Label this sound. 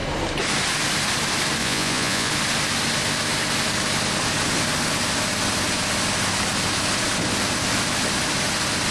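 packaging machine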